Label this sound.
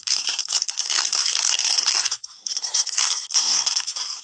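candy wrapper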